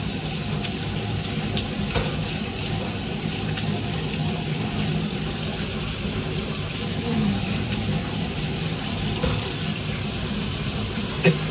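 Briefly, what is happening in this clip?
Tap water running steadily into a sink.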